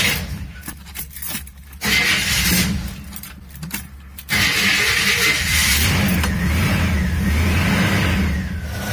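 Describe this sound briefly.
1973 Buick Regal's 350 V8 with a four-barrel carburettor being cold-started after sitting for months.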